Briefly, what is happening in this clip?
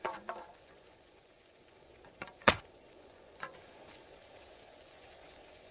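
Axe chopping into wood.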